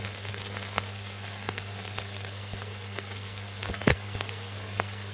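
Steady hiss and mains hum of an old film soundtrack, with scattered clicks and crackles; one louder click about four seconds in.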